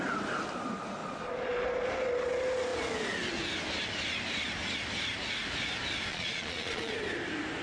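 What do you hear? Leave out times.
High-speed electric passenger trains passing at speed: a loud, steady rush of wheels on rail and air. Several whining tones slide down in pitch as each train goes by.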